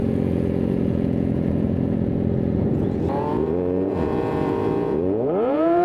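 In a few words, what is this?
drag racing vehicles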